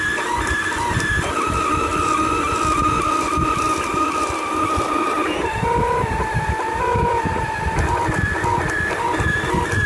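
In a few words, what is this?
3D printer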